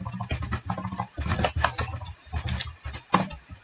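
Computer keyboard typing: a quick run of faint key clicks with brief gaps between them.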